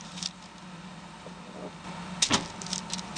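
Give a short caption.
Kitchen cooking sounds.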